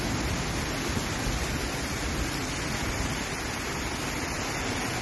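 Heavy rain pouring down in a windstorm, a steady hiss of downpour with an uneven low rumble of strong wind buffeting the phone's microphone.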